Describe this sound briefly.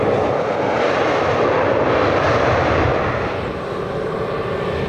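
Boeing 737 MAX 8's CFM LEAP-1B turbofan jet engines landing: a steady jet rush that swells to its loudest while the airliner is on the runway with spoilers up.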